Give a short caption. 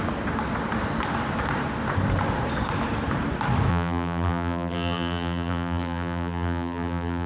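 Table tennis ball clicking off rubber paddles and the table top during rallies: many quick, sharp taps at an irregular rhythm.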